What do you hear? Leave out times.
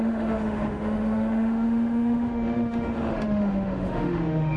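Citroën Saxo VTS four-cylinder engine heard from inside the cabin under hard track driving.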